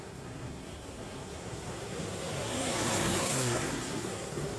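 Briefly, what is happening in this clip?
Street traffic of motor scooters and cars running past, with a steady engine hum underneath.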